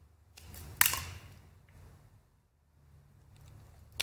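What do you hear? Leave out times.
Hands working vinyl rim tape onto a motorcycle wheel rim, peeling its backing paper.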